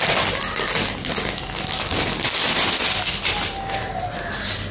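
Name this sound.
plastic packaging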